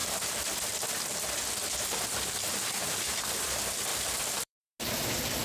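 Rain falling steadily in a dense, even hiss. It cuts out completely for a moment about four and a half seconds in, then resumes the same.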